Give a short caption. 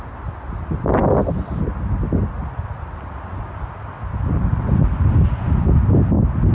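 Wind buffeting the microphone in irregular low rumbling gusts.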